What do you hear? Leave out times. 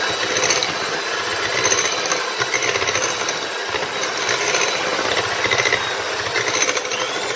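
Ottimo electric hand mixer running steadily, its beaters whisking eggs, sugar and oil in a glass bowl until the batter is pale and foamy.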